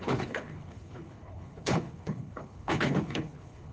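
A pair of heavy doors being unlatched and pulled open: three loud clunks with rattling, the first just after the start, the second near the middle and the last one longer, near the end.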